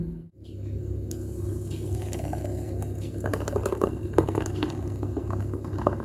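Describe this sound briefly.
Ladle stirring thick oats and moong dal batter in a bowl.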